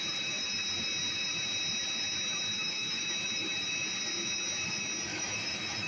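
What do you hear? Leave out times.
Steady jet-turbine whine from the Airbus A320 standing by for pushback: several high, unchanging whining tones over a constant rush of noise.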